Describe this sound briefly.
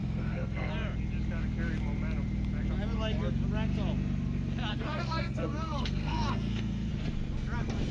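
Jeep Wrangler engine running at low revs as it crawls over rocks.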